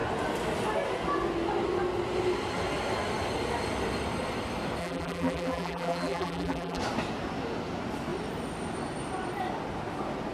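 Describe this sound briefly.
Keikyu 1000 series stainless-steel electric train pulling out of a station. Its traction motors and inverter whine with tones that bend upward as it accelerates, over a steady rumble of wheels on rail.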